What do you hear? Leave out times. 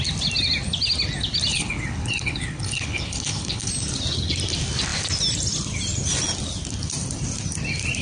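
Wood campfire crackling, with a couple of sharp pops standing out, over birds chirping.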